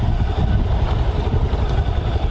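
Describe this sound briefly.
Motorcycle engine running while the bike rides along a rough dirt track, under a heavy low rumble.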